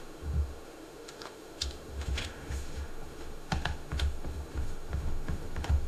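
Close-miked eating sounds: chopsticks clicking and tapping in a bowl of spicy cold noodles, with chewing and soft low thumps. A short rising vocal exclamation comes near the end.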